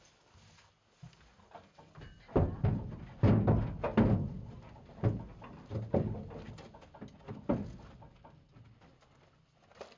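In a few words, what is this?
horse hooves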